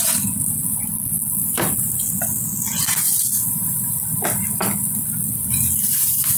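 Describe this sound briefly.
Metal grill tongs and spatula clinking and scraping against the grill grates and ribs as the ribs are lifted off, as scattered short clicks over a steady hiss.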